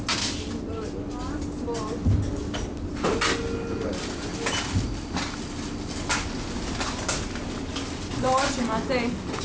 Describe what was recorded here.
A smalll supermarket at the harbour with everything for the daily life. People meet and talk to each other, the beep of the scanner at the cash-desk, an employee counting coins